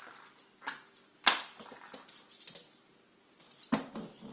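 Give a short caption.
German shorthaired pointer puppy attacking a door stop: a few scattered sharp taps and knocks over an otherwise quiet room.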